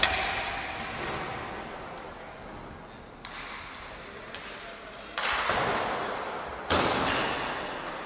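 Inline hockey play: sharp knocks of sticks on the puck and bangs of the puck striking the rink boards, each ringing out in a large hall. The loudest bangs come about five and a half and six and a half seconds in.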